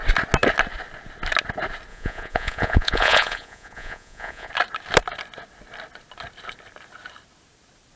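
Grass scraping and crackling against a dog-worn camera as the dog pushes through tall grass, with a few sharp knocks of the camera being bumped. The noise dies away about seven and a half seconds in.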